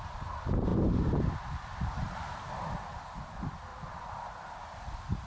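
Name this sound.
wind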